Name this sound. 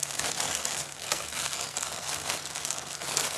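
plastic bag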